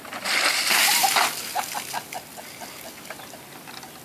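A bucket of ice water dumped over a person's head, the water rushing and splashing down over him onto the grass, loudest about a second in, then trailing off into a scatter of small ticks and drips.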